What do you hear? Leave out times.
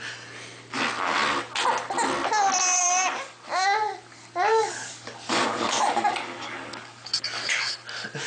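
Baby laughing in repeated short bursts of giggles.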